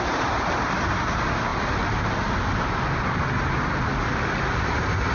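Steady rushing outdoor background noise with road traffic in it, even and unbroken, with no distinct events.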